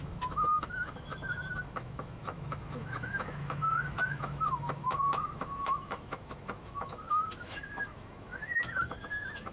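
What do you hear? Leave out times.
Knife chopping on a thick wooden chopping board, sharp taps at an uneven pace, with a person whistling a wandering tune over it.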